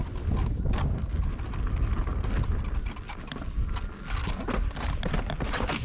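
Wind rumbling on the microphone during a ride on a dirt trail, with a run of sharp knocks and crunches from the ground and wheel that come thicker and louder in the last two seconds.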